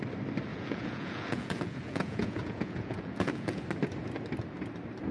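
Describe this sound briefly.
Fireworks display going off continuously: a dense, irregular run of sharp bangs and crackles over a constant low rumble.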